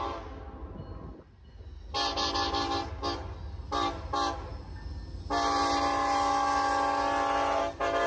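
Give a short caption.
Train air horn sounding a series of blasts.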